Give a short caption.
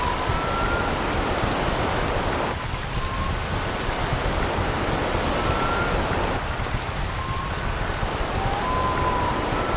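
Short whistled chirps from birds, some sliding up or down in pitch, scattered through a background of hiss. Under them runs a steady, high, finely pulsing tone.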